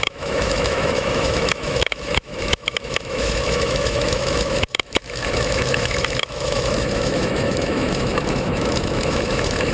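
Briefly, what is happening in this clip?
Onboard sound of a vehicle driving a winding mountain road: its engine runs with a steady drone under a dense haze of road and wind noise. The sound is broken by many brief dropouts.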